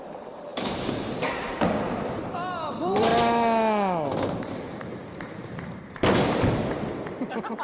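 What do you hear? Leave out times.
Skateboard wheels rolling and scraping on a concrete skatepark floor and ledge, broken by repeated sharp clacks and thuds of the board hitting the ground.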